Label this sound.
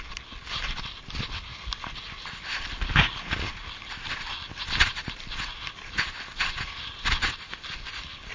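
footsteps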